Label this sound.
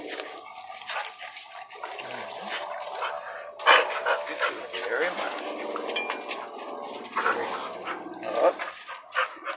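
dog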